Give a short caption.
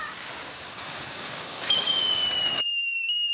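Ground fireworks fizzing and hissing.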